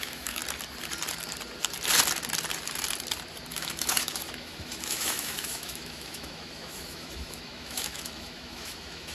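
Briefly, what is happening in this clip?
A plastic courier mailer crinkling and rustling in irregular bursts as a cardboard-wrapped parcel is handled and pulled out of it, with cardboard scraping.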